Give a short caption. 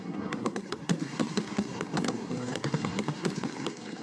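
Fireworks display.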